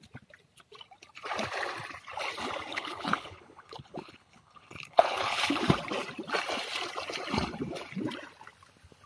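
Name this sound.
swimming splash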